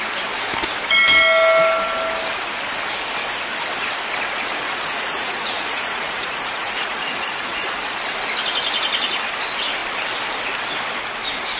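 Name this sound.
spoon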